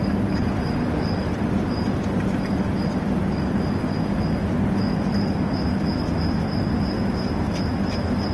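A cricket chirping in short pulses, about three a second, running together more closely in the second half, over a steady low hum.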